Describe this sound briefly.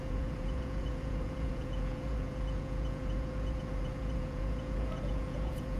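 Doosan 4.5-ton forklift engine idling, heard from inside the cab.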